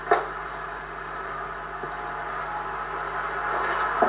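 Steady background hum and hiss, with two brief soft knocks: one about half a second in and one near the end.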